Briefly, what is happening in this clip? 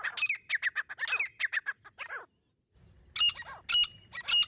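Grey francolin calling.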